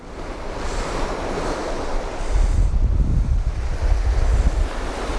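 Strong wind buffeting the microphone over the wash of breaking surf, with heavier gusts from around the middle.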